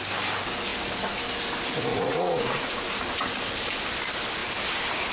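A long-haired cat gives one short, low, wavering moan about one and a half seconds in while a ferret climbs over it, with a few light taps and rustles around it.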